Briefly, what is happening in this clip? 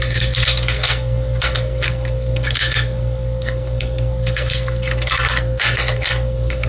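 Hard plastic clicks and rattles of a Beyblade X ripcord launcher being handled and fitted onto a launcher grip, irregular knocks and snaps.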